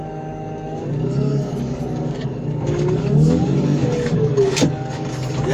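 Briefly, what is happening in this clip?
Car crusher's engine and hydraulic pump running under load as the crusher presses down on a bundle of scrapped cars, the pitch sagging and recovering as it works.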